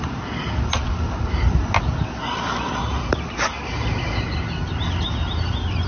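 A few sharp, separate clicks and taps from handling a plastic handheld tire inflator and its air hose, over a low rumble. The compressor motor is not running.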